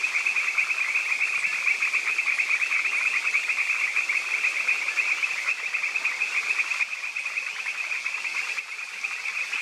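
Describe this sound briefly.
A steady, high-pitched insect chorus: a dense, rapid pulsing trill that stays at one pitch throughout, over a fainter steady hiss.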